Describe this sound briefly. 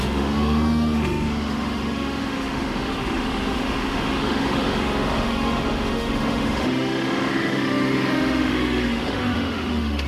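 A few knocks and clicks.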